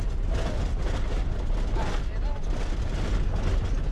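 A vehicle's steady low rumble, engine and tyres on a dirt track, heard from inside the cab.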